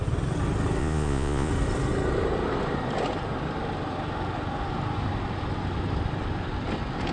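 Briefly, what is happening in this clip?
Motor scooter running at steady riding speed, its engine sound mixed with continuous wind and road noise, heaviest in the low end.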